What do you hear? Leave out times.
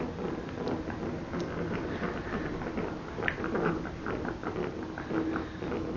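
Pet rats moving about in a bubble bath: irregular small taps, scrabbles and splashes.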